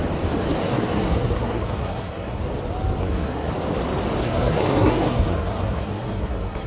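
Ocean surf washing onto the beach, a steady rush that swells about four to five seconds in, with wind buffeting the microphone.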